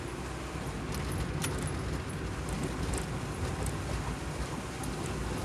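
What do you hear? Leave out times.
Car driving along a city street, heard from inside the cabin: a steady low rumble of engine and tyres.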